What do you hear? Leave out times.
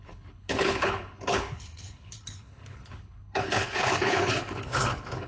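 A toothbrush wrapped in a cloth rag scrubbing a surface.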